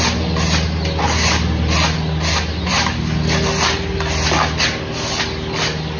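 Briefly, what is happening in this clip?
Irregular scraping and brushing strokes with scattered clicks and knocks of hands working, over a steady low hum.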